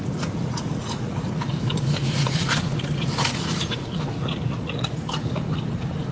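A mouthful of breaded chicken-tender slider in bourbon BBQ sauce being chewed, with faint, irregular crunches of the breading, a little denser around the middle.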